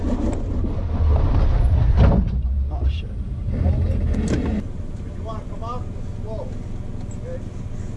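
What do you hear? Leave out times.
Jeep engine running under load as it crawls over rock.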